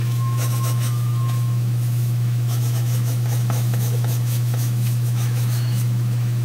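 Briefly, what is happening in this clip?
Pencil sketching on drawing paper: short strokes come in irregular runs, over a steady low hum.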